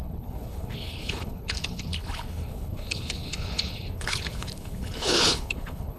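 A hooked smallmouth bass splashing at the surface as it is played in on a fly rod beside the boat. The splashes come as a run of short slaps about one and a half seconds in, with a louder splash shortly before the end, over a steady low rumble of water against the hull.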